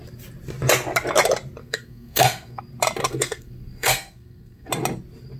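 Plastic clicks and knocks as a petri dish is pushed into a 3D-printed holder and set down on a wooden tabletop. It is a string of separate sharp taps, the loudest about a second and a half, two and three and a half seconds in, with softer scraping handling noise near the end.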